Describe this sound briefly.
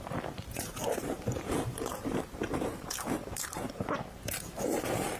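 Close-miked chewing and biting of calcium milk biscuits soaked in milk tea: a run of short, sharp mouth clicks with chewing in between.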